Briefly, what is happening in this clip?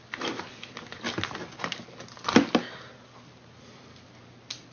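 Close-up eating sounds of boiled lobster: shell being cracked and torn apart and meat being chewed, in short irregular crackles and clicks with quiet gaps between.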